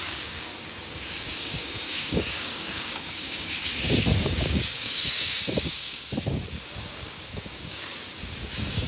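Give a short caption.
A steady hiss.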